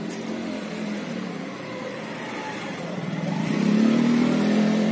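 Nissan Sentra four-cylinder engine running on freshly fitted connecting-rod bearings, growing louder and a little higher in revs about four seconds in.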